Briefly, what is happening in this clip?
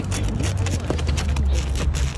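Low wind rumble on a phone microphone.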